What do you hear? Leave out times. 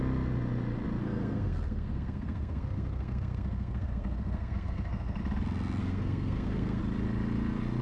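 ATV engine running continuously, its pitch rising and falling with the throttle.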